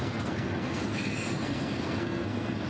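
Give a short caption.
Double-stack intermodal freight train's loaded well cars rolling steadily past on steel wheels, a continuous rumble and rattle with scattered clanks from the car joints.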